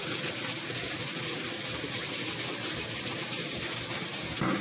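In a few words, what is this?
water tap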